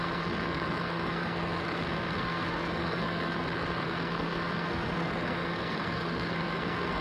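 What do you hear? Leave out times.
Motorcycle engine running at steady cruising speed under a haze of wind and road noise.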